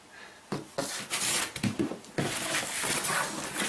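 White foam packing pieces rubbing and scraping against a cardboard shipping box as they are pulled out by hand, with a few light knocks. The handling starts after a brief quieter moment, about a second in.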